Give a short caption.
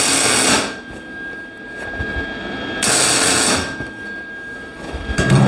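MIG welder laying two short tack welds on sheet steel, each a steady arc crackle.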